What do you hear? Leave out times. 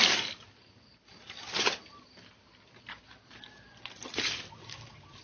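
Tobacco-soaked water poured from a basin into and around a plant pot, splashing in four short bursts.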